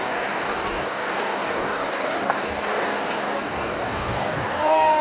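Steady rush of a shallow river's current flowing over gravel, with a single faint click about halfway through and a short, slightly falling pitched sound near the end.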